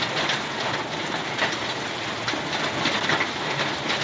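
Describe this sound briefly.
Small hailstones pelting wet ground: a dense, steady clatter of countless tiny ticks, like heavy rain.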